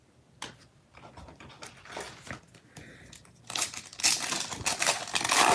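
Foil wrapper of a trading card pack being torn open by hand and crinkling. A few faint handling clicks come first, and the tearing gets loud about three and a half seconds in.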